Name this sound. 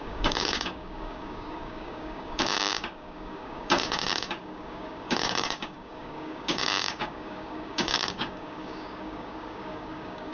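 angle grinder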